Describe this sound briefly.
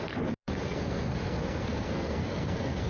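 Muddy floodwater rushing.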